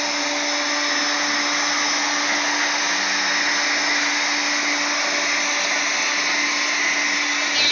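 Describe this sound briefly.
Wood router motor on a DIY CNC router running steadily with a constant whine while a small ball-nose bit carves a finishing pass in laminated wood.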